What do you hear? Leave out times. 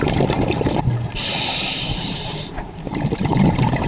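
Scuba regulator breathing underwater.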